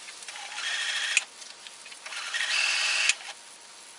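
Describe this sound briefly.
Singer electric sewing machine stitching through denim in short runs.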